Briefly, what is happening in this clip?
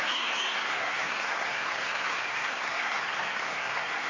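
A large audience of several hundred applauding steadily.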